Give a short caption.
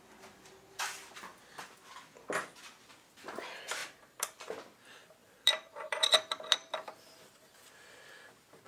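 Metal clinks and knocks of an ER25 collet chuck being tightened on a lathe: a steel C-spanner and a bar clinking against the collet nut and chuck body. The knocks come irregularly, with a few of them ringing briefly.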